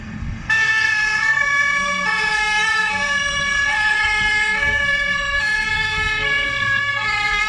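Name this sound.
fire engine siren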